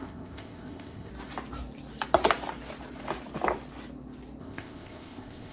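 Gloved hands massaging seasoned pork shoulders in a disposable aluminium pan: quiet wet handling sounds, with two brief louder ones about two and a half and three and a half seconds in, over a steady low hum.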